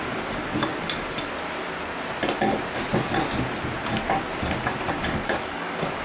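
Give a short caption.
Screwdriver driving a screw in a brushed-nickel shower valve trim, the tool tip and metal parts giving scattered small metallic clicks and taps.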